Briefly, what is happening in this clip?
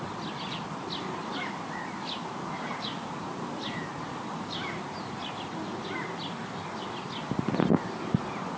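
Birds chirping: many short, high chirps throughout, over a faint outdoor background.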